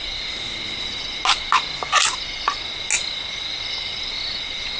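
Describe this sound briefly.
Steady chorus of crickets chirring, with scattered clinks and taps of stainless steel bowls, utensils and a metal tray as food is arranged.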